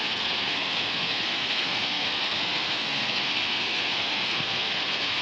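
Whitewater of a flood-swollen mountain creek rushing through rapids: a steady, even roar of water.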